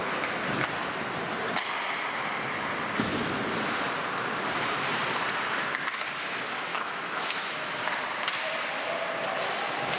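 Ice hockey play on a rink: skates scraping the ice over a steady hiss, with scattered sharp clacks of sticks and puck, and a shout near the end.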